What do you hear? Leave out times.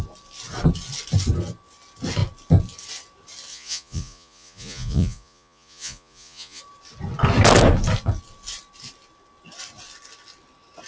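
Handling noise from hand-tying a broomcorn whisk broom with twine.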